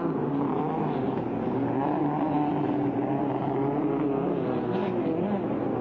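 Inboard racing hydroplane engine running hard, its pitch wavering up and down.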